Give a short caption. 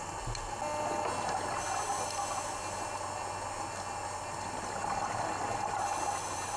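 Underwater ambient noise picked up by the camera.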